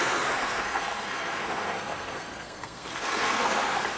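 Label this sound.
waves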